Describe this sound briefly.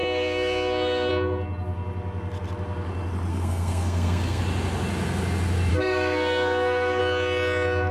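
Diesel freight locomotive's multi-chime air horn blowing four blasts, long, long, short, long, the standard grade-crossing signal, over the steady low rumble of the train. The last long blast is the longest.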